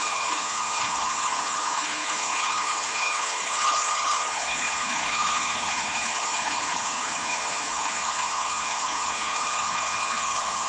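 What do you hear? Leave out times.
A few light knocks.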